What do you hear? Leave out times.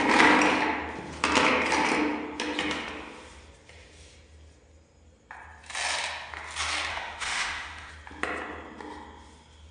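Plastic toy fruit pieces being handled.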